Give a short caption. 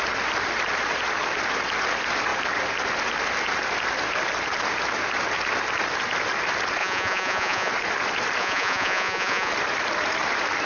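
A large audience applauding steadily in a long, unbroken ovation.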